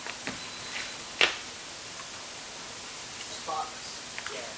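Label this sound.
room tone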